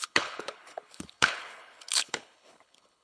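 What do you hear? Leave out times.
Mil-Tec hatchet chopping into thick log rounds on a chopping block to split them.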